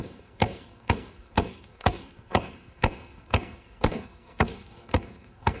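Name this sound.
rubber mallet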